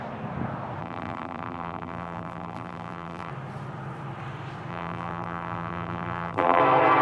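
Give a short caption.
A steady low engine drone from an approaching diesel locomotive.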